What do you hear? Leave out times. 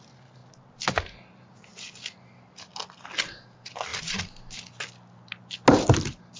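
Concrete sidewalk slabs being broken up with hand tools. About nine sharp cracking strikes land irregularly.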